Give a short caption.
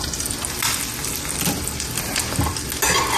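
Egg frying in browned butter in a small uncoated stainless-steel frying pan, sizzling steadily. A few sharp scrapes and taps come from a metal spatula against the pan as it works at an egg stuck to the bottom.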